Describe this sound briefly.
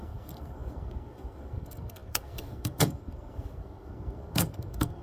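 Antique Hammond Multiplex typewriter mechanism being handled and worked by hand.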